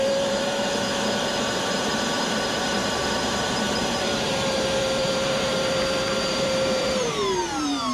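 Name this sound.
shop vac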